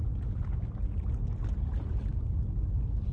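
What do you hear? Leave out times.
Wind buffeting the microphone in a steady low rumble, with water lapping at the bank under it.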